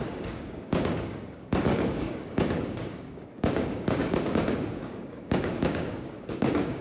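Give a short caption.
A multi-shot fireworks cake firing aerial shells.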